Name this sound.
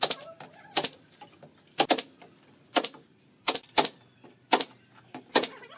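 staple gun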